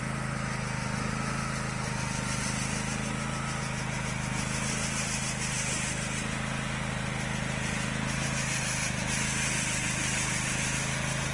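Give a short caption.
Husqvarna Rider 17 AWD ride-on's engine running steadily while driving the front rotary sweeper brush through snow, with a high rushing noise from the spinning brush and thrown snow that swells and fades.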